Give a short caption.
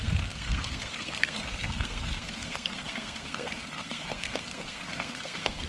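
Shallow pool water trickling and lapping, with many small splashes as a sheltie puppy wades through it, over the steady trickle from a spout pipe.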